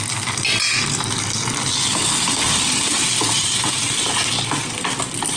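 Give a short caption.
Mustard seeds, urad dal and dried red chillies crackling and popping in hot oil in a small tempering pan, stirred with a metal spoon. After a short break, a louder, steady sizzle as the hot tempering is poured onto the coconut chutney, fading away as it is stirred in.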